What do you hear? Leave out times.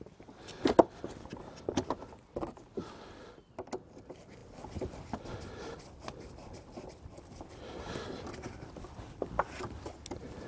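Irregular clicks, taps and knocks of hard plastic as gloved hands work the air filter housing and its latch in a car's engine bay, with faint handling noise in between and a few sharper knocks.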